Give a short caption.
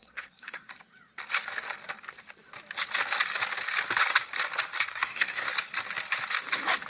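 Labradoodle puppies crunching ice cubes, a dense crackling crunch in three stretches.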